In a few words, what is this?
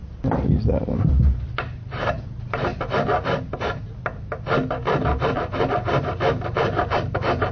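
file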